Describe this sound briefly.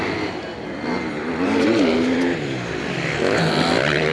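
Several motocross bikes racing, their engines revving up and down through the gears in repeated rising and falling sweeps.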